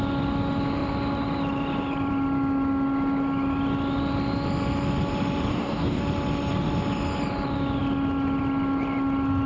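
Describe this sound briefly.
Electric motor and propeller of a Hawk Sky foam RC plane whining steadily, heard from a camera on the plane with wind rushing over the microphone.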